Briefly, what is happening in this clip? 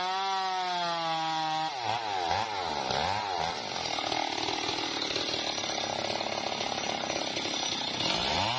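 Stihl MS 381 chainsaw, a two-stroke of about 72 cc, running continuously while cutting felled limbs. Its engine pitch rises and falls in throttle swells.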